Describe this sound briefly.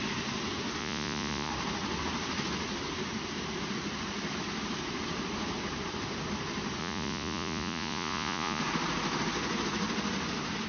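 WashTec SoftCare² Pro rollover car wash in its shampoo brush-wash stage.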